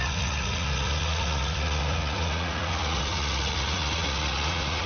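Mahindra Arjun 555 tractor's diesel engine running steadily under load while pulling a trailer heaped with wet silt.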